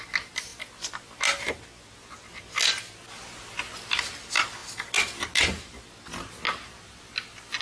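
Irregular light clicks and taps of hard objects being handled, a dozen or so spread unevenly, the sharpest around one, two and a half, and five seconds in.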